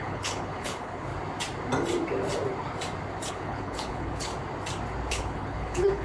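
Kitchen scissors snipping through spring onions, a short crisp snip repeated steadily about two or three times a second.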